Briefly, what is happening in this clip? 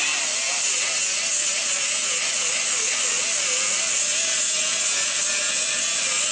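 Hand-held pneumatic tool running against the edge of an aluminium aircraft part. A steady high hiss.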